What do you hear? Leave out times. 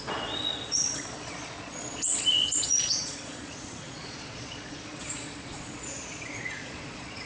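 Small birds chirping and twittering in several short bursts of high, quick notes, over a faint steady low hum.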